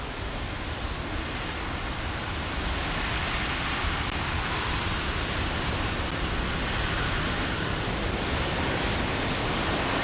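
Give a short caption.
RS-25 liquid-hydrogen rocket engine running in a static hot-fire test.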